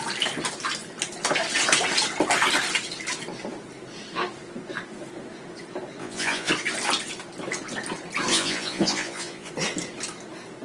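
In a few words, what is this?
bath water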